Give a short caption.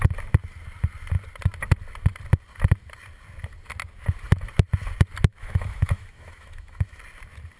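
Skis scraping and chattering over hard, chopped-up snow in a fast descent, with many sharp clattering strokes over a low rumble of wind on a head-mounted camera's microphone.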